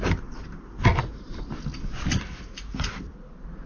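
Hatch lid of a kayak's front storage hatch being pressed and seated onto its plastic rim by hand: four short knocks and clicks about a second apart, with faint handling noise between them.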